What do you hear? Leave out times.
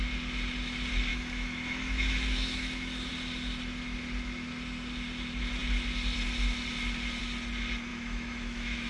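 ATV engine running steadily while riding over snow-covered lake ice, with gusty wind buffeting the microphone.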